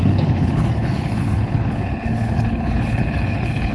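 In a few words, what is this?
engine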